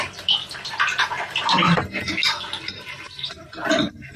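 Residual water running and dripping from a wall pipe fitting as an old angle valve is worked loose with an adjustable wrench, with scattered clicks of the metal wrench on the fitting. The flow thins out near the end.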